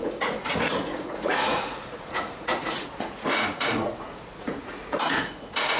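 A hooked pry tool scraping and clicking against the mouth of a motorcycle fork leg in a series of irregular metal-on-metal strokes, levering out the old fork seal.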